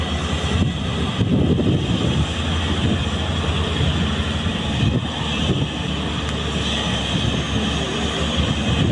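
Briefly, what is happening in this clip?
JCB crawler excavator's diesel engine running steadily under load as it digs sand and swings to load a dump truck.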